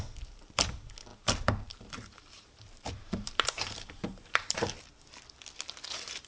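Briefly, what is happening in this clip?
Green textured slime being stretched, pressed and squeezed by hand, giving off irregular crinkly, crackling clicks and pops.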